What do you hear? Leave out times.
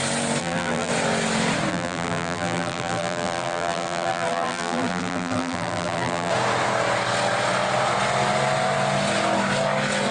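Several stock and modified race car engines running hard together, their pitch rising and falling as they accelerate and ease off, with a few engines overlapping.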